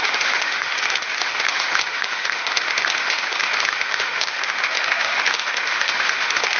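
Audience applauding: many hands clapping together in a dense, steady patter that swells at the start and then holds.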